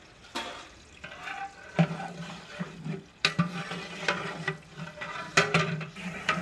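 Sliced onions frying in oil in a large aluminium cooking pot, stirred with a long metal ladle that scrapes and knocks against the pot again and again over a steady sizzle. The onions are being fried to a light golden colour for pulao.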